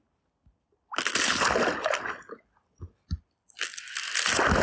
Soundscapes > Nature
Breaking through ice into water.
Field-recording done by me repeatedly breaking through the ice in a shallow pond with my boots. Edited to remove the wind.
breaking, breaking-ice, field-recording, ice, water